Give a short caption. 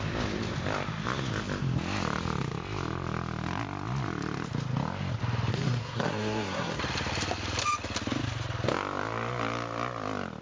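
Husqvarna FE350 enduro dirt bike's 350 cc single-cylinder four-stroke engine being ridden hard, revving up and falling back again and again as the throttle is worked over rough terrain.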